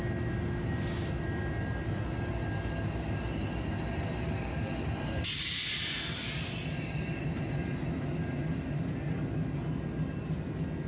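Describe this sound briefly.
Union Pacific passenger cars rolling slowly past on the track, a steady rumble of wheels on rail.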